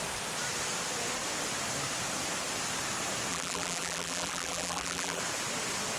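A waterfall: a steady, unbroken rush of falling water at an even level throughout.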